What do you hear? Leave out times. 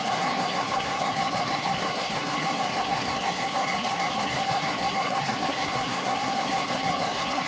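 Epilog Fusion CO2 laser engraver raster-engraving glass, its laser head shuttling rapidly side to side. The machine gives a steady mechanical hum with a high whine and no break.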